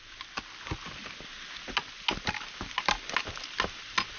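A hammer striking a hollow concrete block to chip and trim it: a run of sharp, irregular knocks, faint at first and louder and quicker from about two seconds in.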